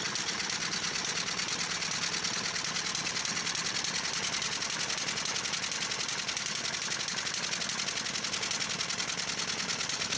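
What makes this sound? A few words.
stationary engine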